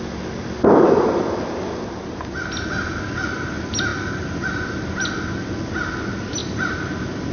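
A single loud, sharp bang about half a second in, echoing away over roughly a second. Then a bird calls over and over in a steady run of short notes, about two a second, over faint outdoor background.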